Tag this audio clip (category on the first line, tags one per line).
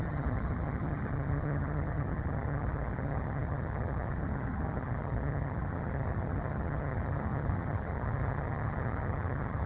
Soundscapes > Nature
meadow
raspberry-pi
soundscape
nature
phenological-recording